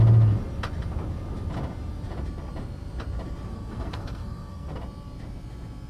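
A heavy cargo truck passing close: its low engine drone is loudest for the first half-second, then fades as it drives away. A few sharp clicks come through the fading rumble.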